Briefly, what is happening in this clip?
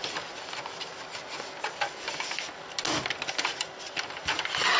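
Plastic and metal parts of a Sky+ HD receiver's hard-drive bracket being handled and fitted. Scattered clicks, taps and scrapes come at irregular moments.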